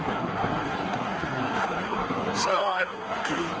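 Cab noise of a Dodge Dakota pickup under way, its engine running on wood gas: dense engine and road noise, loud for about the first three seconds and then easing off.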